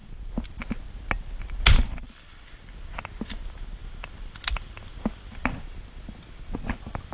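A single shotgun shot about one and a half seconds in, loud and sharp with a brief tail, amid scattered light clicks and rustles.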